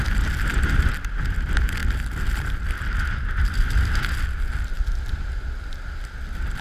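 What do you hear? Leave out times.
Strong gusting storm wind buffeting the microphone over the rush of heavy storm surf breaking and washing ashore. The gusts swell several times.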